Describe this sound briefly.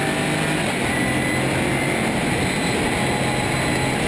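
Lotus Esprit V8 race car's V8 engine heard from inside the cockpit at racing speed, its pitch climbing repeatedly and stepping down at each gear change as it accelerates and slows for corners.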